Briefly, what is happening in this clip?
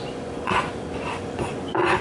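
Chef's knife chopping fresh rosemary on a plastic cutting board.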